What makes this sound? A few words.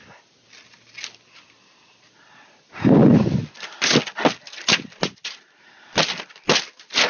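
handling noise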